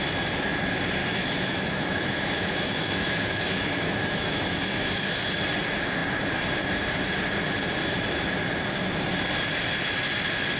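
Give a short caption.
Jet aircraft engine running steadily, a constant high whine over a rumble.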